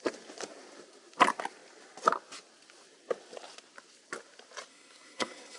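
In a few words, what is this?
footsteps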